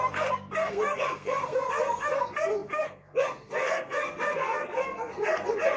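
Several dogs barking and yelping together in rapid, overlapping barks, with a brief lull about halfway through.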